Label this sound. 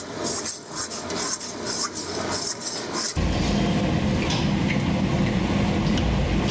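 spatula scraping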